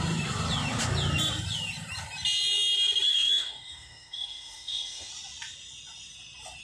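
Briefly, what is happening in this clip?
Low rumble of passing traffic.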